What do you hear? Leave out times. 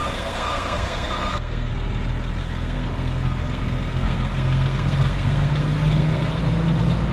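Ready-mix concrete truck's diesel engine running.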